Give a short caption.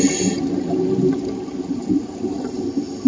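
Underwater recording of a scuba diver's breathing.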